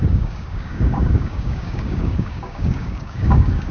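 Wind buffeting the microphone in irregular gusts, a low rumble that swells and drops several times.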